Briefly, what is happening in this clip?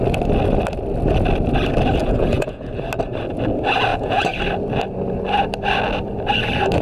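Scooter wheels rolling over a paved footpath: a steady rough rumble broken by frequent sharp ticks and knocks as the wheels cross joints and bumps in the paving.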